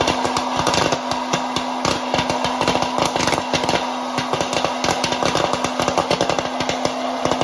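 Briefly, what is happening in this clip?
Dash hot-air popcorn maker running.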